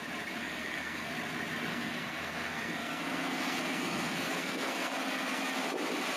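Lifted Chevrolet truck's engine running as it crawls up a rocky gully, growing gradually louder, with a single sharp knock about five and a half seconds in.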